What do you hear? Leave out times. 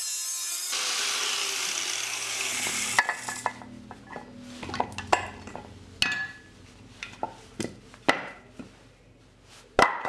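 Quick rhythmic scraping strokes on rusty metal.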